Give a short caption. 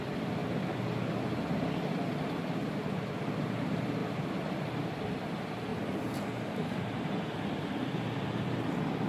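Steady rushing noise of sandstorm wind blowing past the building.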